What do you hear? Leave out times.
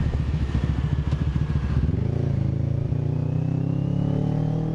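Motorcycle engine under way. It runs steady.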